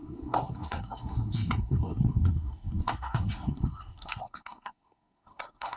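Hands handling a clear plastic storage container and rummaging through the erasers and pencil sharpeners inside it: scattered plastic clicks and clatters over rubbing handling noise, with a short break about four and a half seconds in.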